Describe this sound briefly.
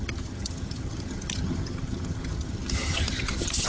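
Outdoor woodland ambience.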